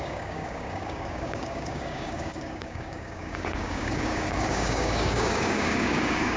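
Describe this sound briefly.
A car passing along the street.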